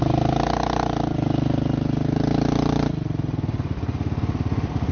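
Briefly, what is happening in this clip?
Yamaha Grizzly 700 and Arctic Cat Mud Pro 700 ATV engines running and revving in deep mud and water, the pitch rising and falling as the throttle changes.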